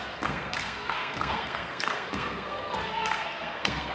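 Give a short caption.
Gym sounds of a girls' basketball game: a basketball bouncing on the hardwood floor and voices calling out, echoing in the large gym.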